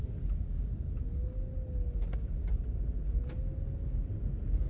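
Steady low rumble of a four-wheel-drive van's engine and tyres heard from inside the cab, driving on a snow-covered road. A faint whine rises and falls in pitch twice, with a few light ticks.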